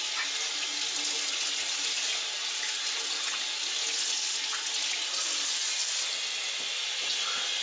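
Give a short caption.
Kitchen tap running steadily into a stainless steel sink, the water splashing over a head of hair being rinsed under it.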